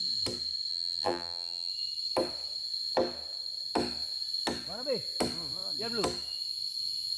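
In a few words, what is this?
wood chopping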